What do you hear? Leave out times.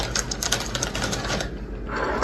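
Crinkling of a plastic tortilla chip bag as a hand rummages inside and pulls chips out.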